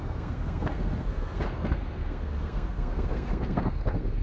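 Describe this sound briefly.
Toyota FJ Cruiser driving through deep sand: a steady low rumble with wind buffeting the microphone and frequent short knocks and rattles.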